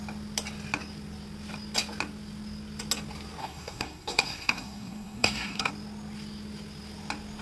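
A spoon stirring food in a cooking pan: irregular scrapes and clicks against the pan, over a steady low hum.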